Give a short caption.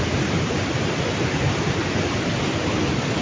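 Waterfall rushing: a steady, loud, even noise with a deep rumble underneath.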